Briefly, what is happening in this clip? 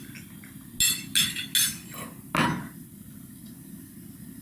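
Metal knife and fork clinking against a ceramic dinner plate as they are set down.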